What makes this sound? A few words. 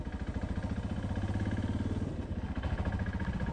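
motorcycle engine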